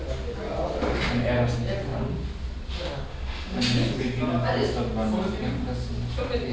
Kronshagen, Eckernfoerder Strasse, Snack-bar - Snack-bar, Saturday evening
Snack-bar on a Saturday evening, people coming and going, ordering, cooking, paying, people talking, some traffic from outside.
Binaural recording, Soundman OKM II Klassik microphone with A3-XLR adapter, Zoom F4 recorder.